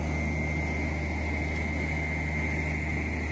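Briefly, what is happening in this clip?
Borewell drilling rig running steadily.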